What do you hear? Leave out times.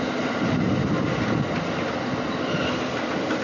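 Electric train moving through a station's track yard.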